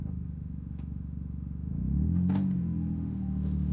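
Petrol engine of a John Deere Gator 4x4 utility vehicle running under load as it crawls over rough ground with its differential locks engaged. The engine note rises about two seconds in, with a single knock at about the same time.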